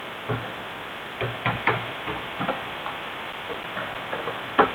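Computer keyboard keys being typed, faint irregular clicks as a few words are entered.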